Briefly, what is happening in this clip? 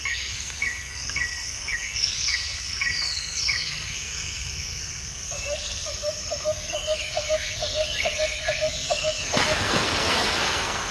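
Night-time chorus of calling frogs and insects: many short chirping calls repeat over a steady background.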